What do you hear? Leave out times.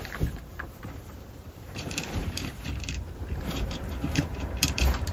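A domestic cat crunching dry kibble from a dish.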